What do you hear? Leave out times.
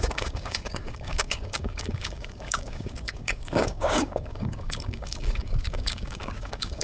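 Close-miked eating: fingers mixing rice with dal in a steel plate, and chewing of the mouthfuls.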